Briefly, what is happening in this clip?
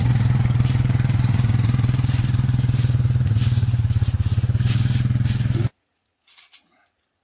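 ATV (four-wheeler) engine running close by, loud and steady with a fast low pulse.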